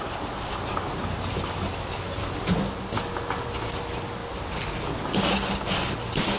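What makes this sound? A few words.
handling noise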